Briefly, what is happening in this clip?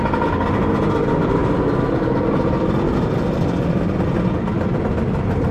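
A scooter engine running steadily, its note wavering a little up and down over a low rumble.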